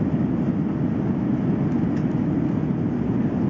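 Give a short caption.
Airbus A330-300 cabin noise in the climb after take-off: the Rolls-Royce Trent 700 engines and the rush of air over the fuselage make a steady, deep, even noise heard from a seat by the wing.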